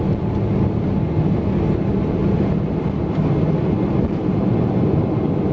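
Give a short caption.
Boeing 777 takeoff heard inside the cabin over the wing: the engines at takeoff thrust and the steady low rumble of the takeoff roll as the aircraft rotates and lifts off.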